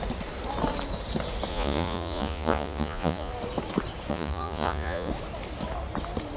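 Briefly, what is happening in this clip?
Footsteps climbing timber-edged earth steps: a run of irregular knocks and scuffs, with voices in the background.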